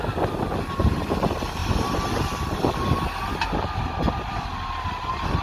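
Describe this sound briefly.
Caterpillar wheel loader working: its diesel engine revs up and down, with a whine that rises and falls in pitch as the engine speed changes.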